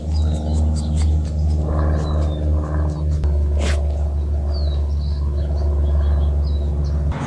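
A steady low mechanical hum with short high bird chirps now and then. The hum stops abruptly near the end, giving way to a hiss.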